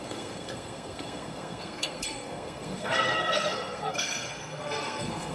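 Steady workshop background noise with a few light metallic clicks about one and a half seconds in, then a voice in the background from about two and a half seconds in.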